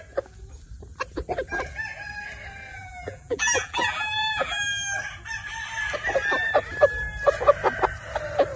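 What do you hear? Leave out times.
Gamefowl roosters crowing, one long crow after another, about eight in all with short gaps between.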